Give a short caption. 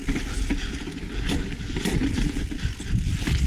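Mountain bike riding over a rocky dirt trail.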